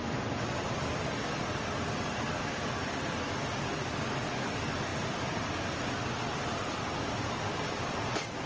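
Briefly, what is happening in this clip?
Steady rushing hiss of a running C-17 Globemaster III cargo aircraft, heard from inside its open cargo hold.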